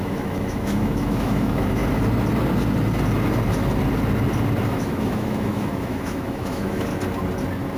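Mercedes-Benz Citaro C2 city bus engine idling at a stop: a steady low rumble that swells louder for a few seconds from about half a second in, then settles back.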